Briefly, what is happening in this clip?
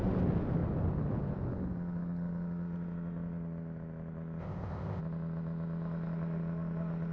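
Two-stroke Rotax 503 twin engine of a Polaris Indy Trail snowmobile running under throttle, its pitch rising.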